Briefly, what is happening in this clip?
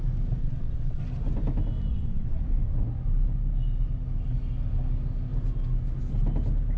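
Steady low rumble of a car driving through city streets.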